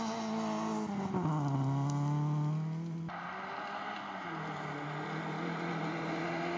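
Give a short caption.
Fiat Cinquecento rally car's engine at high revs on a gravel stage, its note rising and dropping again and again with gear changes and lifts, growing louder as the car comes close and passes. Loose gravel hisses and sprays from the tyres as it slides.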